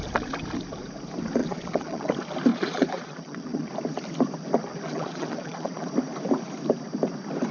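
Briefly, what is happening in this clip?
Kayak paddle strokes dipping into and splashing the water, with drips and water sloshing along the hull in an irregular rhythm.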